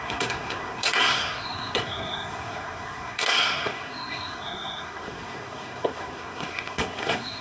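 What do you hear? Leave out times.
Folding metal miter saw stand being opened out.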